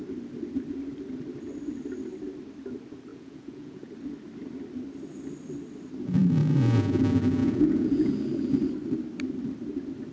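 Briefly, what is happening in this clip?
Scuba diving heard underwater through a camera housing: a steady low rushing.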